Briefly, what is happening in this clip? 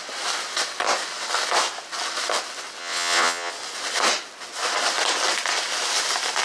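Clear plastic bubble wrap and bag packaging crinkling and crackling as it is unwrapped by hand. The crackles come in irregular bursts.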